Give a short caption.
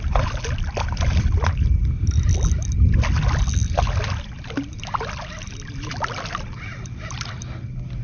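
Water sloshing against a kayak hull.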